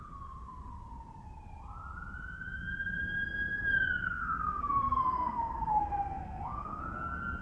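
Emergency-vehicle siren wailing: a single tone sliding slowly down in pitch, jumping back up about one and a half seconds in and again near the end, growing louder toward the middle and then easing off.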